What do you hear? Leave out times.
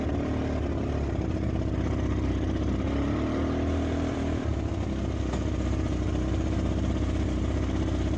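Off-road buggy engine running over rough dirt track, its pitch rising and falling again and again as it speeds up and eases off.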